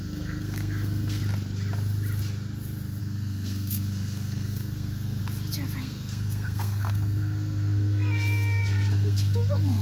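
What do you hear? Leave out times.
Hands digging and rummaging through loose potting soil in a plastic container, with scattered rustles and clicks, over a steady low hum.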